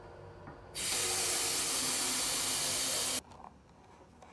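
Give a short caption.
Thin plastic water bottle being cut with scissors and crushed in the hands: irregular crinkling, crackling and snipping.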